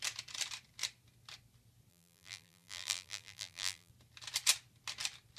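A 3x3x3 Rubik's cube being turned quickly by hand: bursts of rapid plastic clacks as its layers are twisted, broken by short pauses.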